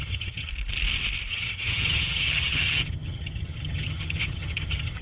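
Wind buffeting the camera's microphone, a steady low rumble.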